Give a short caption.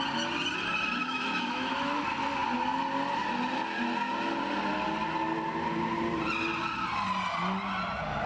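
Drift cars' engines revving hard, the revs rising and falling over and over as the cars slide, with tyres squealing under them.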